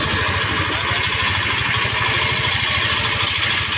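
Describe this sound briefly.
Engine of a wooden motorboat running steadily, with a fast, even chugging beat.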